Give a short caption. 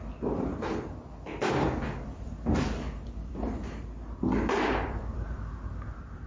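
Footsteps on a bare pine plank floor in an empty wooden room: about eight heavy steps at an uneven walking pace, each a sharp knock with a short ringing tail.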